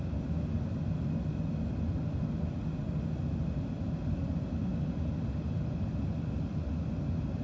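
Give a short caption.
Cabin noise of an Airbus A380-861 climbing after takeoff: its Engine Alliance GP7270 turbofans and the airflow make a steady low rumble.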